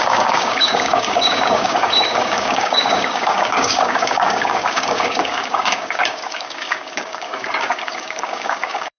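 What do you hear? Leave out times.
Seaweed soup boiling hard in a stainless steel pot: a steady rush of bubbling with many quick crackling pops.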